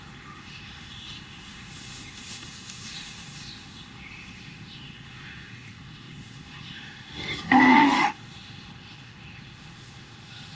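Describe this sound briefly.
Cattle mooing.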